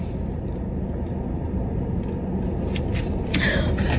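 Steady low rumble inside a car cabin. A few faint soft mouth sounds and clicks come about three seconds in, as a drink is sipped through a straw.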